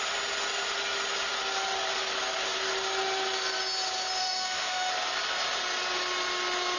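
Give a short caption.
Porter-Cable plunge router running steadily while routing mortises in a clamped board.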